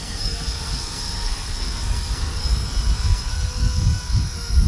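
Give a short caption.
Blade 200 SRX electric RC helicopter spooling up.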